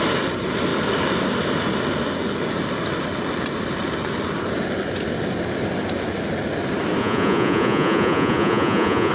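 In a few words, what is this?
camping stove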